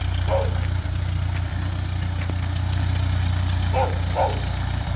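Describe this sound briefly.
Ford-Ferguson 2N tractor's four-cylinder flathead petrol engine running steadily at low speed as the tractor drives slowly. A dog barks now and then, in short clusters of one to three barks.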